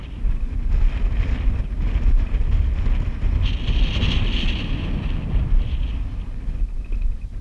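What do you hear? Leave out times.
Wind buffeting the microphone of a body-worn camera: a loud, continuous low rumble that swells and eases in gusts, with a thinner hiss above it.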